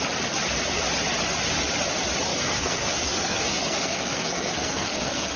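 Steady rushing noise of water, even and unbroken throughout.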